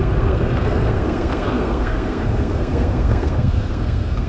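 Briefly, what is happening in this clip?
Wind buffeting an action camera's microphone over the rumble of mountain bike tyres rolling fast on a dirt trail.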